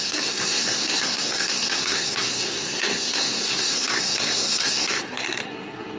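Aerosol can of matte clear coat spraying in a steady hiss, with small ticks running through it; the spray stops about four and a half seconds in.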